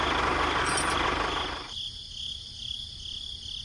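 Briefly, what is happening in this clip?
Tractor engine running steadily.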